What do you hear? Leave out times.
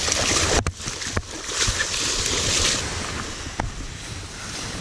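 Wind buffeting a chest-mounted action camera's microphone over the wash of breaking surf, with clothing brushing against the microphone at times.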